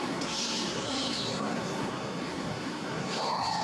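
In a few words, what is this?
animal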